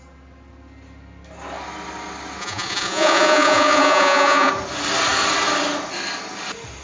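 Turning chisel cutting into a wooden walking-stick shaft spinning on a wood lathe: a hissing cut that builds up and is loudest about two and a half to four and a half seconds in. It breaks off briefly, then a second, shorter cut fades out near the end.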